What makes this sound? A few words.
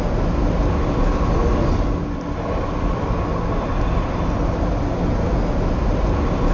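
ambient noise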